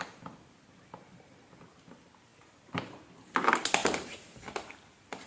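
Small plastic clicks, then a scraping rustle about three seconds in and a few more clicks near the end: a charger plug being worked into the charging socket of a kids' electric motorbike, with multimeter test leads handled.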